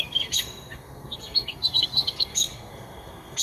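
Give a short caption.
A flock of cedar waxwings calling.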